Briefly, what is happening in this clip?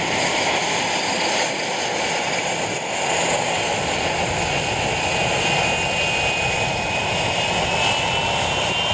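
Embraer Legacy 600 business jet taxiing.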